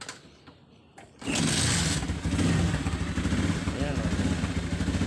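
Motorcycle kick-started from cold, catching on the first kick a little under one and a half seconds in with a sudden loud burst. It then settles into a steady idle.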